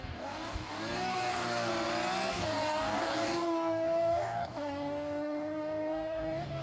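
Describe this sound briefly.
BMW E36 3 Series rally car's engine revving hard at speed, its pitch climbing and dropping through gear changes.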